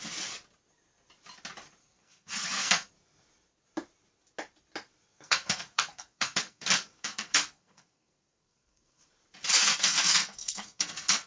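Plastic food-container lids and dishes being handled on a metal tray: a run of quick clicks, knocks and clatters, with a longer, louder rattling burst about two-thirds of the way through.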